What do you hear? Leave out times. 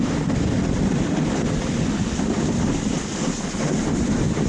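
Wind buffeting the microphone in a steady low rumble, over the rushing hiss of a dog-drawn sled sliding through snow.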